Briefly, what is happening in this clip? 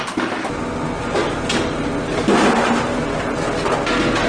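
Hand hammers striking lumps of fused roasted bamboo salt in a steel basin.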